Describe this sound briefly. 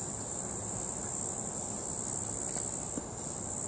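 Steady, high-pitched chorus of night-singing insects over low, even background noise.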